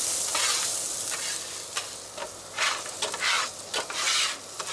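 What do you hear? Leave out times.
Chopped red onions sizzling in oil on a flat steel tawa griddle, with a metal spatula scraping and knocking on the griddle plate as they are stirred.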